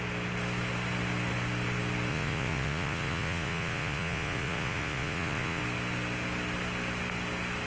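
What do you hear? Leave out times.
Steady electrical hum with static hiss on the Apollo radio voice channel between transmissions.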